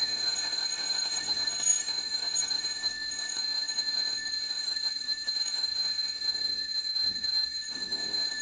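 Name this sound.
temple bell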